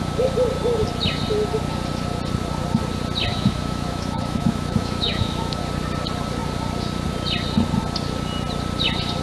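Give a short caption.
Early-morning birdsong.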